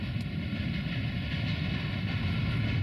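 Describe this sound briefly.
Electric locomotive hauling a freight train of open wagons as it approaches and grows steadily louder. The wheels run on the rails, with a high whine of several steady tones above them.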